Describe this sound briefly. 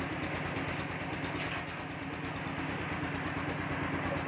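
Concrete-block making machinery running steadily off-screen: a motor drone with a fast, even pulse.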